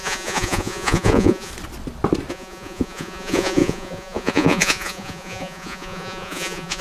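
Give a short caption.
Handling noise from a Coleman CT200U mini bike being shifted by hand onto its wheel: irregular knocks and clunks with rustling of plastic wrap.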